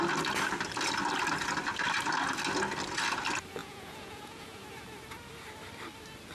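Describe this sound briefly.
Duck eggs being washed by hand in a steel bowl of water.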